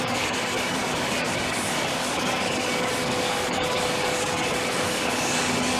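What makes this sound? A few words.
machine shop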